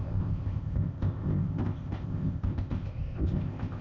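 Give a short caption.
A London Underground 1995 Stock train running, heard from inside the carriage: a steady low rumble, irregular clicks and knocks as the wheels cross rail joints and points, and a steady high whine.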